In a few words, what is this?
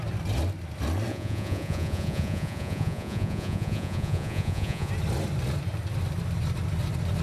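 car engine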